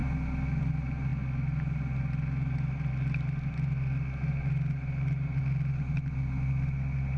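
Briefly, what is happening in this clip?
Kawasaki SXR 800 stand-up jet ski's two-stroke twin engine running at a steady pace under way, loud and even throughout, over a rush of water noise.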